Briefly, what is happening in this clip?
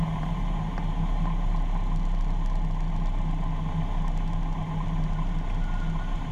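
Piston engine and propeller of a single-engine light airplane, heard inside the cabin as a steady, loud drone during the low approach to landing.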